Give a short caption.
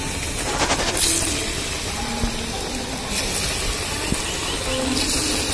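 Palm fruit fritter batter frying in hot soybean oil in an iron karai.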